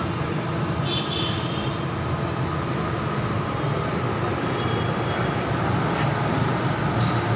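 Steady low rumble of road traffic, with a faint steady hum over it.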